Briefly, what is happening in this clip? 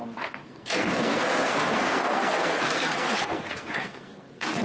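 Bodies plunging off a trampoline into an above-ground pool: four loud rushes of splashing water, each breaking off abruptly, with voices between them.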